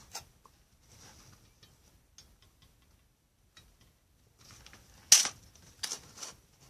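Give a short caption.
Handling sounds of craft work: small clicks, taps and rustles of a hot glue gun, plastic film and foamboard.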